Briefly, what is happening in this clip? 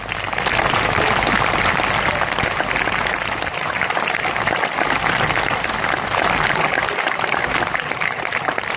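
Audience applauding at the close of a performance.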